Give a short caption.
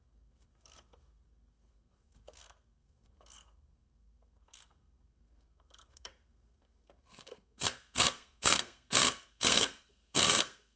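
Hand tools clicking and knocking on a Dodge 2.4 L engine during reassembly.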